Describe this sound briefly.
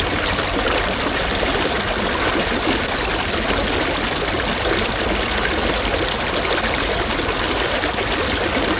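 Shallow brook babbling steadily over a bed of stones and around boulders, a continuous even rush of water.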